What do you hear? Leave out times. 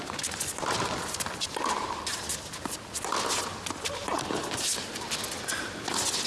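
Tennis rally.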